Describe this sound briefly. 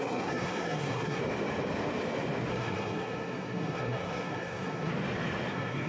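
Double-stack intermodal container cars of a freight train rolling past with clattering wheels and a steady wheel squeal.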